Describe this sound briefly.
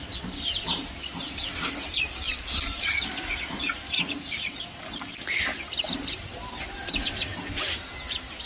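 Chickens clucking faintly and intermittently in the background, with a few soft knocks from a plucked chicken being washed in a metal basin.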